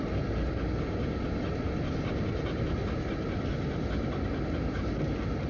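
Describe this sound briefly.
Car rolling slowly over brick-paved streets, heard from inside the cabin: a steady low rumble of tyres and engine with a faint, fast clatter over it.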